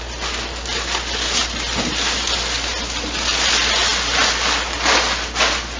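Thin plastic cover rustling and crinkling as it is pulled off a microscope, with a few sharper crackles in the second half.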